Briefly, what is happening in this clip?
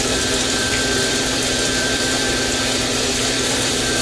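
Water spraying steadily from a hand-held hose sprayer onto a dog's coat in a steel wash tub, over a constant motor hum with a thin high whine.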